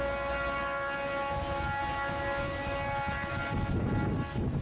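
Norfolk Southern freight locomotive's multi-note air horn sounding one long blast of about four seconds for the grade crossing, then cutting off abruptly; a low rumbling noise follows near the end.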